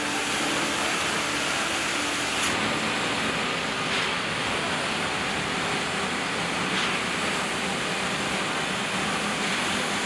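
Steady rushing noise of a concrete pour, with the concrete pump running and wet ready-mixed concrete flowing out over the rebar mat. A few faint clicks break in now and then.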